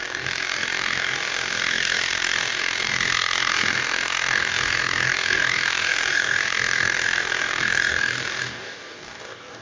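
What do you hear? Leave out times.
Corded jigsaw cutting through thin aluminum sheet.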